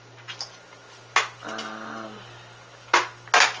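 Sharp plastic clicks from makeup palette cases being handled: one about a third of the way in, then two close together near the end. A brief, faint hummed voice comes between them.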